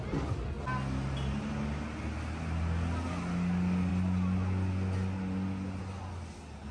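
Road traffic: a motor vehicle's engine hum rises, is loudest around the middle, and fades away, as a vehicle passes on a busy town street.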